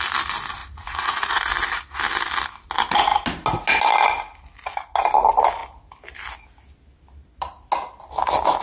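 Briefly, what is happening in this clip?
Thin plastic packaging crinkling and tearing in several bursts as plastic toy vegetable pieces are unwrapped, with light clicks of hard plastic pieces between.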